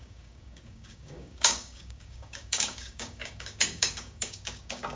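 Irregular metallic clicks and clacks of the forward clutch pack's steel and friction plates against the drum and case as the pack is turned and worked into place in a Nissan RE0F09B CVT, lining up the clutch splines. The loudest click comes about one and a half seconds in, with a quicker run of clicks around the middle.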